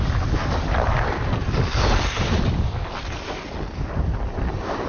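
Wind buffeting the microphone while skiing downhill, with the skis hissing and scraping over packed snow in swells as they turn.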